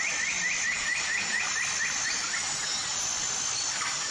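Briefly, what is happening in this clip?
Outdoor forest ambience of birds calling over a steady, evenly pulsing high insect drone. Several birds give rapid trills and short gliding whistles.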